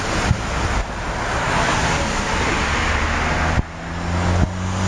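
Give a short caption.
Road traffic.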